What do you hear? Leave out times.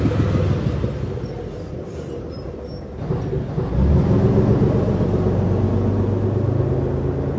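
Bus engine heard from outside, growing louder as the bus pulls in.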